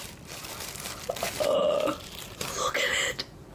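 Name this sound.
plastic bag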